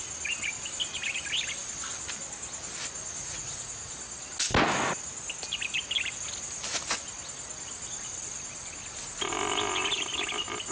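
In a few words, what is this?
insects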